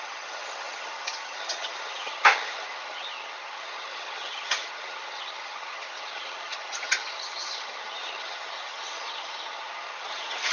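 Steady faint hiss with a few scattered sharp clicks, the loudest about two seconds in; a louder metallic clatter begins right at the end.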